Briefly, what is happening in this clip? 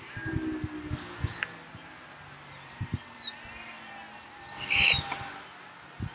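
Small birds chirping in short high bursts, with a few brief whistled notes. Irregular low thumps run underneath.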